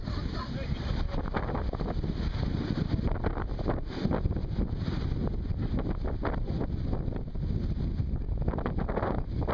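Wind buffeting the microphone aboard a sailing yacht under way in a fresh breeze, with the sea rushing past the hull; a voice comes through faintly now and then.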